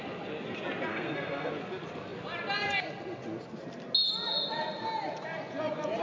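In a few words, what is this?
voices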